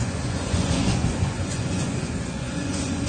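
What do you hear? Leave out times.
A GB Railfreight Class 66 diesel locomotive.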